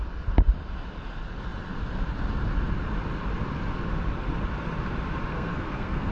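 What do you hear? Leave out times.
Whitewater rapid rushing close around a kayak, heard through a GoPro action camera, with wind buffeting the microphone.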